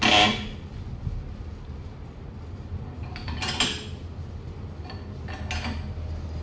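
Steel bar clanking against the screw clamp of a tyre vulcanizing press as the clamp is turned tight onto the tyre: three ringing metal strikes, the first the loudest, the middle one a double hit, over a low steady hum.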